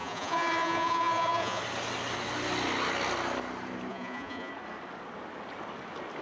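A boat's horn sounds one steady blast lasting about a second. A rushing noise then swells and cuts off suddenly about three seconds in.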